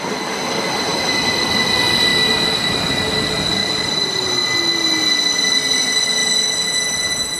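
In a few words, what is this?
electric train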